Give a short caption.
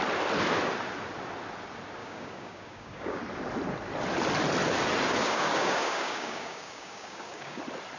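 Sea surf.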